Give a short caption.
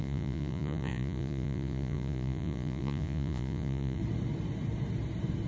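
Jet airliner cabin noise while taxiing after landing: a steady low rumble from the engines and air systems.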